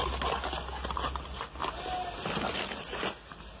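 Plastic packaging crinkling, with light clicks and knocks of plastic bottles and containers being picked up and shifted around in a box of cosmetics.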